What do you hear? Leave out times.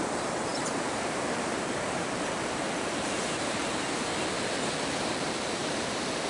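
Ocean surf breaking on a beach: a steady wash of waves.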